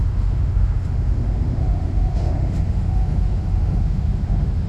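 Steady low rumble of an Acura SUV under way, its engine and road noise heard from inside the cabin.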